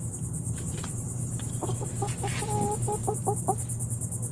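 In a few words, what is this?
chicken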